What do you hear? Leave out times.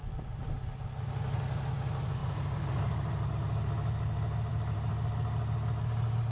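A car engine running with the A/C on, making a noise that the owner suspects means the A/C is going bad, even though it still blows cold air.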